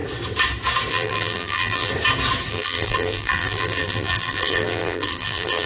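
Small detailing brush scrubbing the carbon buildup inside a metal exhaust tip, in quick, rapid back-and-forth strokes. There is one sharper clack about two and a half seconds in.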